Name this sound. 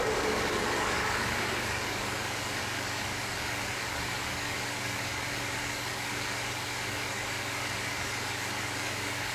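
car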